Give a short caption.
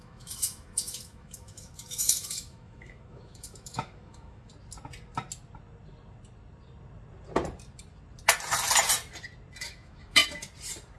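Metal measuring spoons on a ring jangling and clinking, with scattered knocks of kitchen utensils on the counter.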